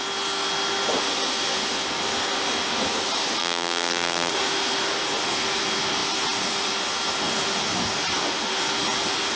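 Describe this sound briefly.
Pressure washer running and spraying a steady jet of water, rinsing snow foam off a car's paint.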